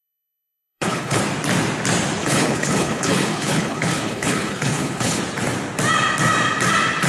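A fast, steady run of thumps, about three a second, starting half a second in and stopping suddenly near the end, with a brief high-pitched tone over the last second of it.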